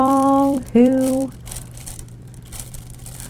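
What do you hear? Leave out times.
Vinyl lettering and its transfer sheet being rubbed down and peeled on a canvas, with faint crinkling, tearing and tapping throughout.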